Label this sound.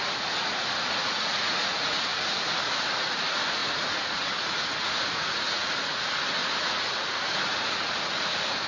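rain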